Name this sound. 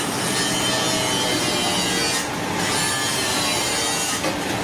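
hammer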